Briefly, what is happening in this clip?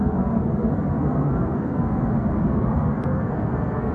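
Distant F-35 fighter jets' engine noise.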